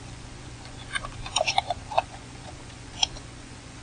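Computer keyboard typing: a quick run of about ten key taps, then one more tap about a second later, over a faint steady hum.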